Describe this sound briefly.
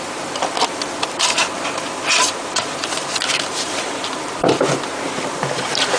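Cardboard DVD sleeves and a printed insert being handled: scattered clicks, taps and paper rustles.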